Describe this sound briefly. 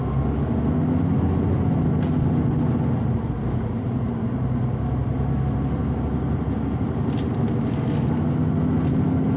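Caterpillar C9 diesel engine and ZF automatic transmission of a 2004 Neoplan AN459 articulated transit bus, heard from on board while it drives, the engine pitch rising and falling as the bus speeds up and slows.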